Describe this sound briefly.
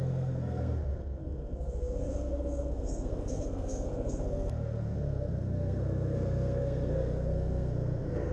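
Clark propane forklift's engine running as it drives and carries a potato bin.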